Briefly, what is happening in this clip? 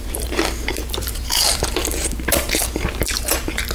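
Close-miked chewing and crunching on chicken wings coated in peanut butter and jam, with scattered sharp crunches.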